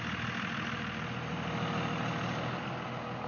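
Dodge Ram pickup truck driving slowly on a dirt road while towing a trailer: the engine runs low and steady under a wash of tyre and road noise.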